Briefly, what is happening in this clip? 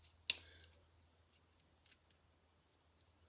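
Kitchen scissors snipping the antennae and whiskers off prawns.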